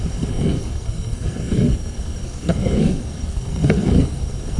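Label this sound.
camera push cable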